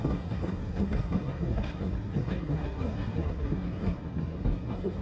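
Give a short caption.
Steam train running past, with rhythmic beats and wheels clattering on the rails.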